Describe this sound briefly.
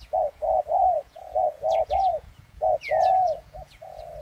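A dove cooing in bouts of several quick coos, four bouts in all, with thin chirps of other small birds in the background.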